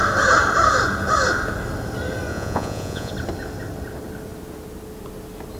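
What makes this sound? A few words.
bird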